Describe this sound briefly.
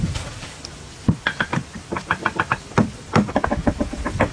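A wooden club knocking timber poles into a lashed frame: a series of sharp wooden knocks, some heavy and some quick and light.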